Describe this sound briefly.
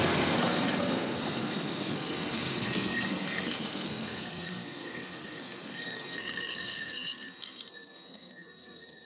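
Caltrain commuter train pulling in and braking to a stop: a loud rolling rumble with several high-pitched squeals from the wheels and brakes.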